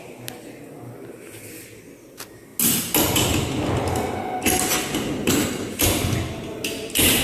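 Metal door of a laboratory hot air oven shut with a thud about two and a half seconds in, followed by several knocks and rattles as its latch handle is worked.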